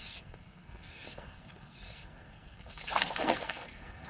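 Hooked bass splashing at the surface beside a kayak: a short burst of water noise a little after three seconds in, the loudest sound. Before it come a few short hissing swishes of fly line being stripped in.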